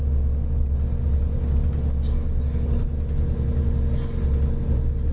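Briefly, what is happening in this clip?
Cabin of a New Flyer D40LF diesel city bus under way.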